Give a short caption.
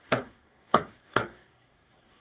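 Red plastic mallet tapping a rough cast iron casting clamped on a milling machine table, knocking it forward into line against a dial indicator.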